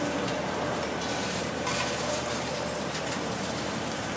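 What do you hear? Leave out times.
High-reach demolition excavator running steadily while its jaws break into a concrete building, with a couple of faint cracks along the way.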